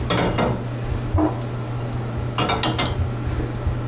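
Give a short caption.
Ceramic dishes and drinking glasses clinking and knocking against a countertop dishwasher's wire rack as they are loaded.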